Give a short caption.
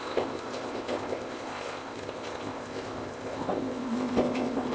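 Taipei Metro Wenhu Line Bombardier rubber-tyred train running along its elevated concrete guideway, heard from inside the front car: a steady running rumble with occasional knocks.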